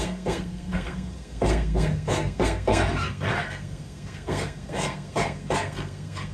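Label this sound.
pencil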